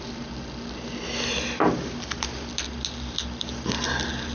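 Adhesive tape being lifted off a laptop screen's video cable connector with tweezers and fingertips: a soft crinkle, one sharp tick, then a string of light, irregular clicks.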